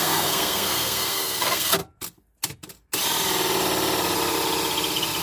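Power drill running a 57 mm hole-saw cutter up through the motorhome's floor from underneath. It cuts steadily, stops about one and a half seconds in for a few short trigger blips, then cuts again.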